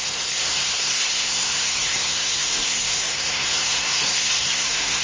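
Cutting torch hissing steadily as it cuts through a car's coil spring, starting suddenly at full strength.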